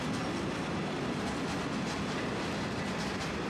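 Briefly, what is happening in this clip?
Freight wagons, tank cars and covered sliding-wall wagons, rolling past at steady speed: a continuous rumble of steel wheels on rail with clicks of wheelsets over the rail joints and a thin, steady high whine.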